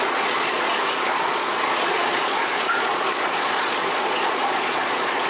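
Steady, even background hiss, with one faint tick about two and a half seconds in.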